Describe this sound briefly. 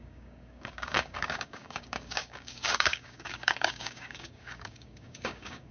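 Hot Wheels blister pack being torn open by hand, the plastic blister crinkling and the cardboard backing card tearing as they are pulled apart.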